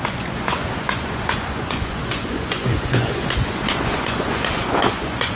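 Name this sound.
knocking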